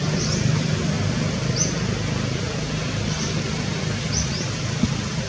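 Steady outdoor background noise with a handful of short, high chirps or squeaks, about one a second.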